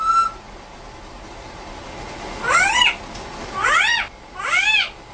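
A parrot calling: five short cries that rise and then fall in pitch. Two come close together at the start, and three come in the second half, about a second apart.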